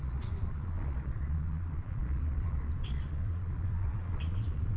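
Steady low rumble, with a bird's high whistle falling slightly in pitch about one and a half seconds in and a few short chirps.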